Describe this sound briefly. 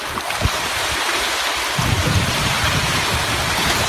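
Small waves washing in shallow lake water.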